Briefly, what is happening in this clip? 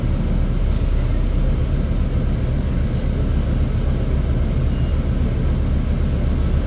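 Cabin sound of a 2008 New Flyer D40LFR city bus with a Cummins ISL diesel and Allison B400R automatic transmission.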